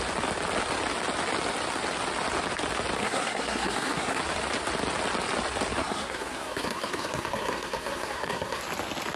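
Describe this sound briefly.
Steady rain falling on a tarp canopy overhead.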